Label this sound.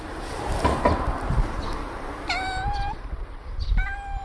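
cat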